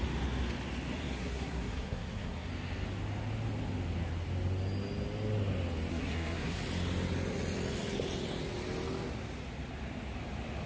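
City street traffic: vehicle engines running by with a steady low hum that grows stronger in the middle, and a single sharp click about seven and a half seconds in.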